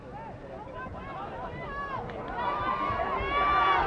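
Several distant voices shouting and calling out across a soccer pitch, overlapping. They grow steadily louder toward the end.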